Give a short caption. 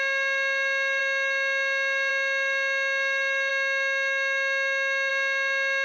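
Small tabletop 10-port siren, run by an electric motor, holding one steady tone at full speed.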